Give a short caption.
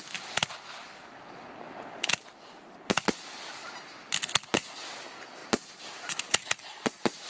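Fireworks display: aerial shells bursting in quick, irregular clusters of sharp bangs, with a steady crackling hiss between them.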